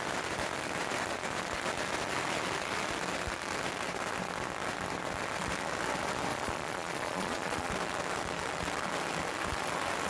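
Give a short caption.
Long strings of red firecrackers going off in a dense, unbroken crackle of small rapid bangs, starting abruptly and keeping up without a pause.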